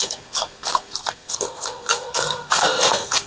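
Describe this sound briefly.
A deck of tarot cards being shuffled by hand.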